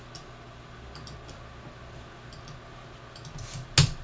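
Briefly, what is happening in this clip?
Scattered computer mouse clicks and keyboard key presses.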